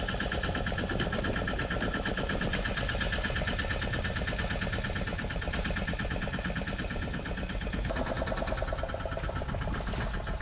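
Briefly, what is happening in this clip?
A fishing boat's engine running steadily at idle with a rapid, even beat.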